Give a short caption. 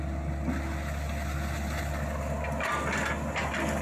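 Compact crawler excavator's diesel engine running steadily under working load while it digs wet peat.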